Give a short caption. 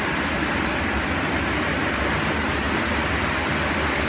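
Several electric household fans running together (an oscillating wall fan, a tower fan, a box fan and desk fans), making a steady, noisy rush of moving air over a low motor hum.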